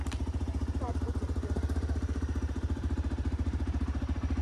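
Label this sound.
vehicle engine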